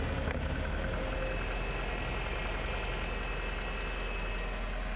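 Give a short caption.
A 2001 Ford Focus 2.0L Split Port four-cylinder engine idling steadily.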